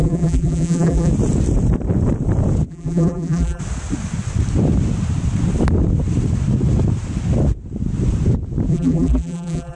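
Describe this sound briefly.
Wind buffeting the camera microphone in irregular low gusts.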